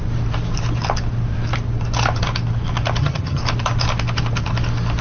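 A run of uneven plastic clicks, several a second, from a spray bottle's trigger being pumped while it fails to spray, over a steady low hum.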